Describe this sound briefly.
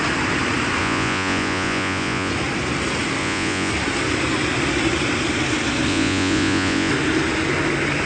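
Cars driving slowly through standing water on a flooded street: engines running and tyres swishing through the water. Several vehicles pass one after another.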